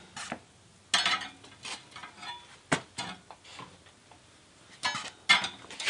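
A slow, uneven series of sharp knocks and light metallic clinks, about nine over six seconds, as a person walks in carrying a long object.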